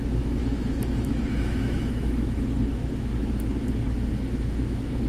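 Steady low background rumble, with a few faint, light clicks of a hook pick working the pin stack of an M&C Color lock while setting a pin.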